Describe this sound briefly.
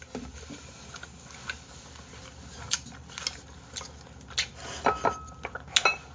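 Close-miked mouth sounds of a man eating: irregular wet chewing, smacking and crunching clicks.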